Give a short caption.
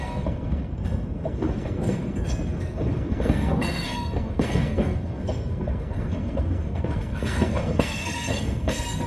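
Freight train of covered hopper cars rolling past close by: steel wheels rumble on the rails and clack over joints, with squeals from the wheels now and then.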